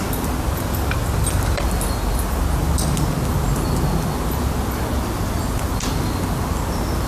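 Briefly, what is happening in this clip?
Glass French press (cafetière) being plunged slowly: mostly quiet, with a few sharp light clicks from its metal lid and plunger rod scattered through, over a low steady rumble.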